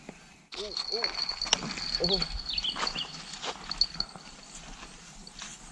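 A fishing reel's drag whining high and steady as a fish strips line, starting suddenly about half a second in, mixed with knocks and clatter on the stony bank and excited shouts.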